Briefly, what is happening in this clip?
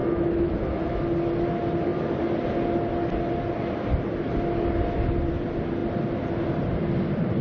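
Boeing 787-9's GEnx jet engines at taxi idle.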